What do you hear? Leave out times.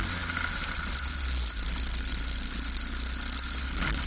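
Racing kart engine at speed, recorded from an onboard camera on the kart.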